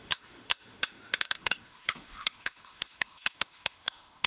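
A small hatchet chopping into sod and dirt in quick, irregular sharp strikes, about four a second, cutting out a trap bed around a plastic trap-bed cutter.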